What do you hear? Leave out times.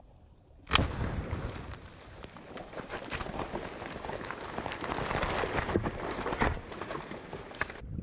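Mud, water and debris thrown up by a 2-pound Tannerite blast raining down onto grass, dead leaves and the camera, a dense crackling patter.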